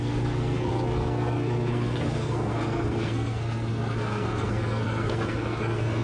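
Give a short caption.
A motor running with a steady low hum.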